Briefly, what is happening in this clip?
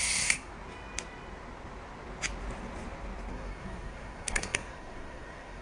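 Wireless pen tattoo machine with its stroke set at 4.2 mm. After a couple of button clicks.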